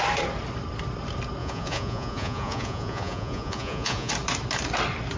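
Metal spoon knocking and clicking against a stainless steel pan as thick chili is stirred. A sharp knock comes at the start, then a quiet stretch, then a quick run of clicks near the end.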